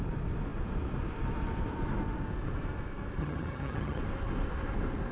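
Wind rushing over the microphone together with the running single-cylinder engine of a Honda XRE300 motorcycle cruising at about 60 km/h, the speed easing off slightly.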